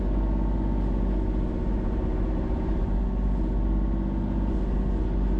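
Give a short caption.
Kubota mini excavator's diesel engine running steadily under hydraulic load as the boom and thumb work.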